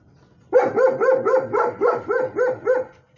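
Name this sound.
dog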